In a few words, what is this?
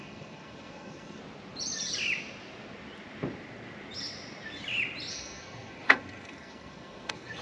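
bird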